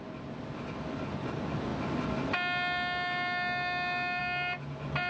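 Electric locomotive heard from inside its cab: a rumble that grows steadily louder, then the locomotive's high-pitched horn sounded in a long blast of about two seconds, a short toot, and another blast starting right at the end.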